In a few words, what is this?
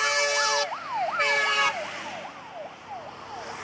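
siren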